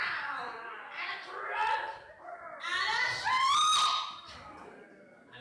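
Adult voices shrieking and yelling as the stage monster's 'horrible shriek', with a loud, high, rising shriek about two and a half seconds in, then fading.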